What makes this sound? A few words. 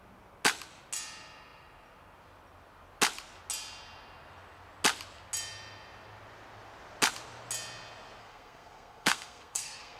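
airsoft pistol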